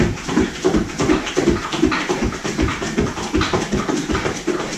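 Bare feet thudding in a rhythm on exercise mats and a wooden floor, several footfalls a second, with hard panting breaths from people running on the spot with high knees.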